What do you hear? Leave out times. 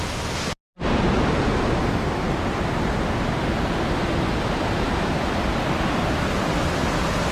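Waterfall rushing in a steady roar of falling water.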